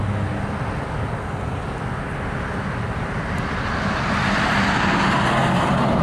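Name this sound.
crossing bell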